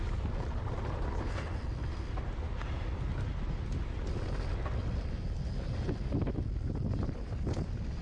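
Wind buffeting the microphone over the rattle of a mountain bike descending a rough dirt trail, with many scattered sharp clicks and knocks from the bike and tyres hitting the ground.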